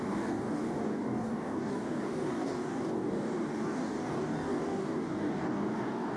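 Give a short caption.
A pack of BriSCA F1 stock cars' V8 engines running hard together while racing, blending into one loud, continuous, steady drone.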